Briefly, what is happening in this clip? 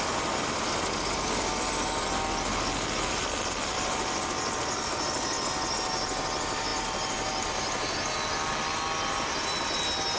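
Bell 407GXi helicopter's turboshaft engine and rotor running on the ground.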